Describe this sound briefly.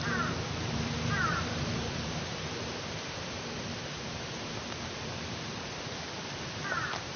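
Steady outdoor background hiss.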